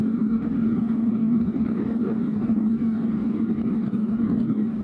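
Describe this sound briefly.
Riding noise of a Giant Roam 2 hybrid bicycle picked up through the camera mount.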